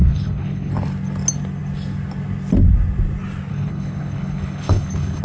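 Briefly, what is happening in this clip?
Brick pavers being handled and set, with soil worked by a hand tool: about ten scattered knocks and scrapes over a steady low hum.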